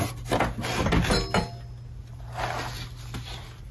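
A few light knocks and clicks, bunched in the first second and a half, from a metal-framed picture being gripped and tilted by hand.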